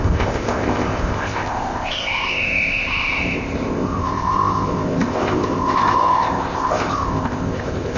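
Steady water-like rushing noise with several drawn-out, wavering tones and one higher falling call about one and a half seconds in.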